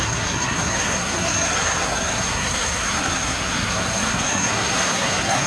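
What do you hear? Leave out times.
Airbus H160 helicopter hovering low during takeoff: a loud, steady beat from its five-blade main rotor under a constant high whine from its twin turboshaft engines and Fenestron ducted tail rotor.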